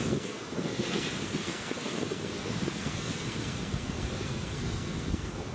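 Wind buffeting the microphone over the steady rush of large breaking surf.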